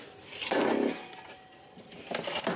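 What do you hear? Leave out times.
Handling noise.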